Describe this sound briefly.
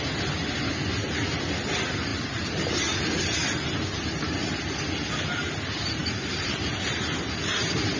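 Empty BCNAM covered goods wagons of a freight train rolling past close by: a steady rumble and rattle of steel wheels on the rails.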